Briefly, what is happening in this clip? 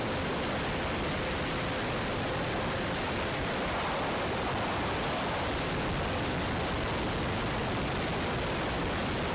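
Wind rushing over the microphone of a camera mounted on a Honda CG125 motorcycle at riding speed: a loud, steady hiss.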